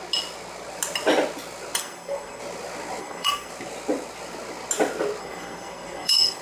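A metal spoon scraping grated coconut out of a plastic bowl into a steel grinder jar, with irregular sharp clinks and knocks as the spoon taps the bowl and jar rim.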